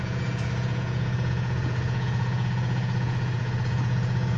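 Dudhi kofta batter frying in hot oil in a steel kadai, a steady sizzle, over a constant low mechanical hum.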